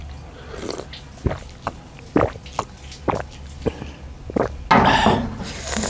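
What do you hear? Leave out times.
A person biting and chewing crunchy raw vegetables with papaya salad, close to the microphone: sharp crunches and wet mouth clicks.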